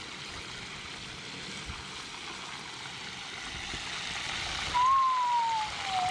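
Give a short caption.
Hot oil sizzling steadily around whole tilapia deep-frying in a steel disc wok.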